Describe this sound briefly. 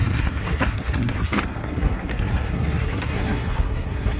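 Mountain bike riding fast down a dirt singletrack: a steady low rumble of wind on the microphone and tyres on dirt, with frequent short clicks and rattles from the bike over bumps.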